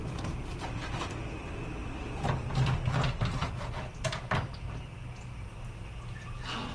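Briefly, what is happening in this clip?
Kitchen handling sounds.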